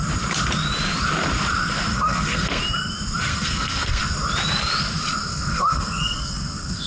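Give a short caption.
Rainforest ambience: a steady high insect drone.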